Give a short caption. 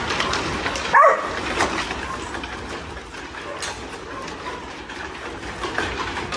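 Black and tan yard dog barking at a pen of sheep.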